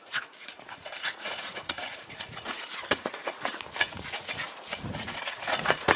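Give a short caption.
Crunching footsteps in dry, frozen snow, irregular and growing busier, as a Jack Russell terrier scampers after a football and the person filming walks behind.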